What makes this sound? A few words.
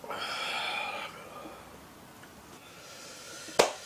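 breathing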